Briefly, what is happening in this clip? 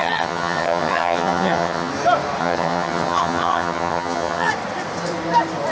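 Scattered shouts and calls from footballers and spectators, too distant to make out words.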